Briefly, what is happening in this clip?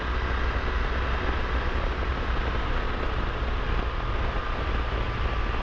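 BMW R1200GS boxer-twin motorcycle engine accelerating through the gears.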